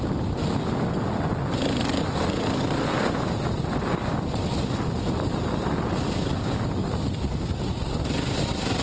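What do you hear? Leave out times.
Dirt bike engine running as it is ridden along a trail, its pitch rising and falling with the throttle, heard from a helmet-mounted camera.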